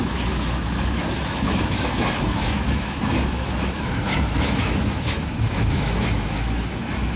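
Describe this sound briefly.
Mahindra Bolero pickup's diesel engine running under load as the truck tries to climb an icy, slushy slope, with scattered scraping noise from tyres struggling for grip. It is stuck and fighting for traction.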